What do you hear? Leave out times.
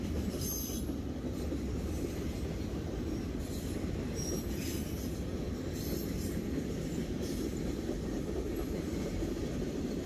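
Union Pacific freight train's cars rolling past, a steady loud rumble and clatter of steel wheels on rail.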